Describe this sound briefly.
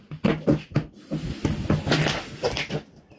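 White homemade slime being pressed and squeezed by hand on a wooden tabletop.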